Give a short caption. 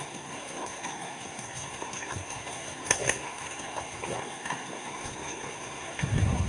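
Eating soursop close to the microphone: wet chewing and small mouth clicks throughout.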